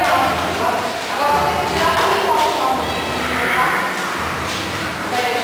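Indistinct voices talking in a large echoing hall, with a few light knocks or footfalls on the foam mats.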